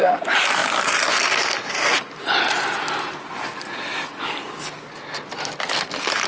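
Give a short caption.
Blue painter's masking tape being peeled off a truck's freshly Plasti Dipped bumper and grill, in repeated ripping, scraping pulls with crinkling as the tape comes away.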